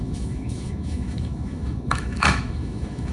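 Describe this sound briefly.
Alcohol prep pads wiping a metal pharmacy spatula and weighing boats clean.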